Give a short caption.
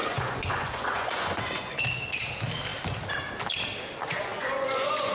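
Badminton doubles rally: a string of sharp racket hits on the shuttlecock at an uneven pace, with short squeaks of players' shoes on the court floor, echoing in a large hall.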